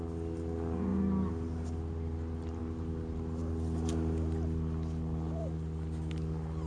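Cows mooing in a low, drawn-out call held steady, with a few faint short high squeaks over it.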